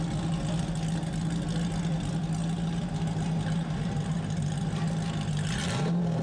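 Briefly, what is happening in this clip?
Mazzanti Evantra's V8 engine idling steadily.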